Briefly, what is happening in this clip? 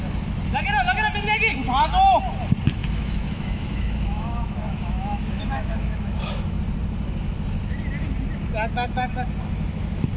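Footballers' shouts and calls during play, scattered short bursts of voices over a steady low rumble, with a couple of sharp knocks.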